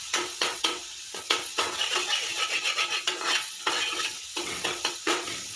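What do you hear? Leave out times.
Eggs cooking in a steel saucepan, with a few separate knocks of a steel spoon on the pan.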